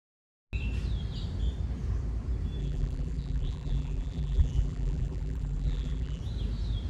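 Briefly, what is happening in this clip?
Several small birds chirping and calling on and off over a steady low background rumble of outdoor noise.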